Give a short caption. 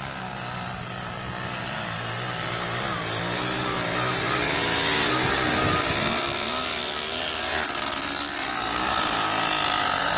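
Small motorcycle engine running and revving unevenly, its pitch rising and falling, as it works under a heavy log load.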